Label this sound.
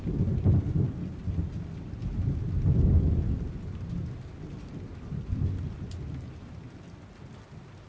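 rumble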